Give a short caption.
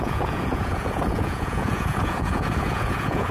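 Small crawler bulldozer's diesel engine running steadily.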